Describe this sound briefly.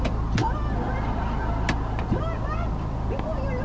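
Volkswagen Beetle's 1.6-litre four-cylinder petrol engine idling, heard inside the cabin as a steady low hum.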